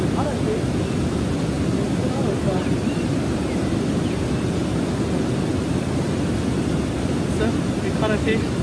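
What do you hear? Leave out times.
Steady, even rushing of river water flowing over a nearby waterfall.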